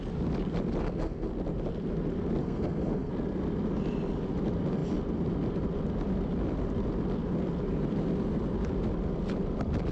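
Wind buffeting the microphone of a camera on a moving bicycle: a steady, loud low rumble, with a few faint clicks near the end before it cuts off suddenly.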